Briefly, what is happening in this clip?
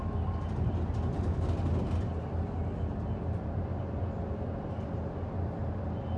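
Inside a Hyundai Super Aero City city bus under way: a steady low engine drone and road noise, with a few brief knocks from the cabin.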